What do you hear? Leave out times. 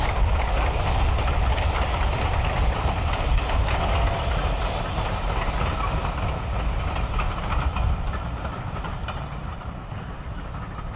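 BR Standard Class 4MT steam locomotive 76017 running past with its train of coaches, the carriages rattling over the rail joints.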